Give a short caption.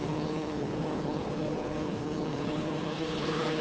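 Bumblebee buzzing.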